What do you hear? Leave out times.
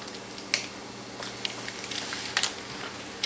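Scattered small clicks and taps of hands handling a laptop LCD panel and its thin display cable, over a faint steady hum.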